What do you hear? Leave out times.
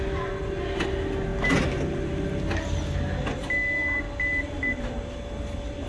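Photocopier touchscreen beeping as keys are pressed.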